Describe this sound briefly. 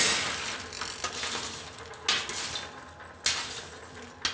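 Irregular metal clinks and knocks at a coal forge: an iron bar and fire tools striking and scraping against the firepot and the coals as the piece is heated.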